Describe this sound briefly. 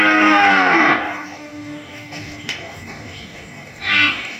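Cattle mooing.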